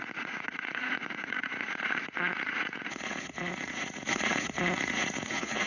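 Spirit box radio scanner sweeping through stations: a steady hiss of static broken by fast clicks and a few short snatches of sound about two and a half, three and a half and four and a half seconds in.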